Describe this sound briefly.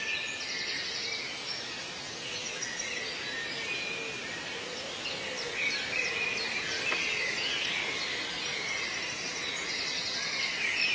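Many small birds chirping and calling over a steady background hiss, with a single sharp click late on.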